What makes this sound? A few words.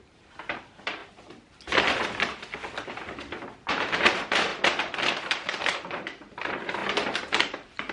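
paper bag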